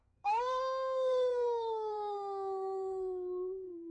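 A short sharp sound, then one long, loud voice-like note that starts about half a second in, is held for nearly four seconds and slides slowly down in pitch.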